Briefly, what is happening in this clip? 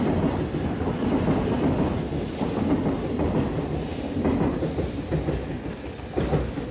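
Passenger train, the Train Suite Shiki-shima, running past on the track: a steady rumble of wheels on rail with clickety-clack from the rail joints. The sound fades as it draws away.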